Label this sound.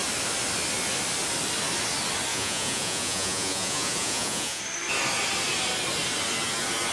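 angle grinder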